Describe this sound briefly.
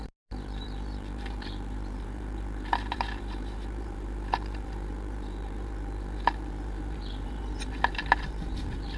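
A blue tit moving about inside a wooden nest box, its claws and beak tapping and scratching on the wood in short, sharp, irregular clicks, a few in quick succession.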